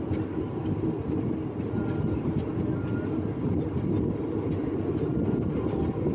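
Passenger train running at speed, heard from outside a coach: a steady, choppy rumble of wheels on the track with wind rushing past the microphone.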